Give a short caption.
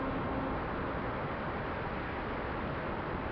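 Radio-controlled Cessna 188 model airplane in flight, heard from its onboard camera: a loud, steady rush of wind and propeller noise.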